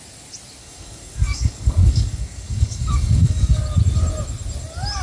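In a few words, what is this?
birds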